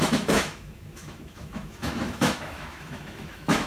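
A few soft knocks and rustles of small objects being handled on a desk: a cluster in the first half second, then single ones about two and a half seconds in and near the end.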